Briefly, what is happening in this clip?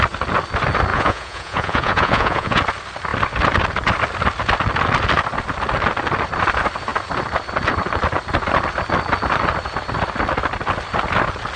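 Rushing wind and water noise from a small motor yacht running at sea, with gusts buffeting the microphone and a faint steady high tone.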